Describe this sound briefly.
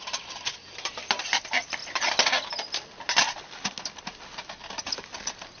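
Thin steel panels of a folding twig stove clinking, scraping and rattling as it is unfolded and slotted together, a string of irregular sharp clicks.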